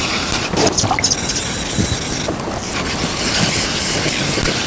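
Norton 220-grit water stone rubbed back and forth by hand over the wet steel top plate of a magnetic sine chuck, a faint gritty scraping as the plate is lapped flat. A few sharp clicks, the loudest near the end.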